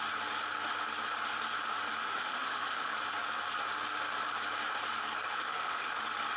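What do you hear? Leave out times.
La Marzocco Pico espresso grinder grinding a timed 18 g dose of coffee beans into a portafilter.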